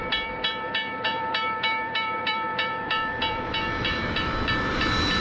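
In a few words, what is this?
crossing bell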